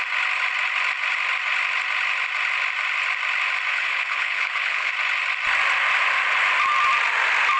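Toy dump truck's small gear motor and plastic wheels rattling steadily over rough ground. About six seconds in the sound abruptly becomes fuller, and a short beep starts repeating about once a second.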